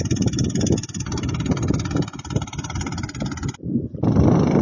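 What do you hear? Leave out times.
Steady rushing noise of wind buffeting the microphone over the sea.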